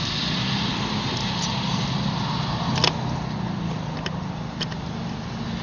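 Farm tractor engine running steadily as it pulls a tipping trailer, with a few sharp clicks near the middle.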